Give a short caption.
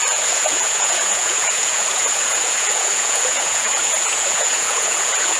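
A stream running steadily.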